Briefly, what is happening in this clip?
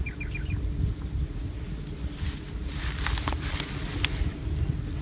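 Hands scraping and pressing damp soil around bamboo tubes set in a dug hole.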